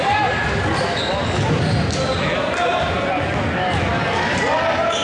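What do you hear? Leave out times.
Crowd voices in a gym with a basketball bouncing on the hardwood during play.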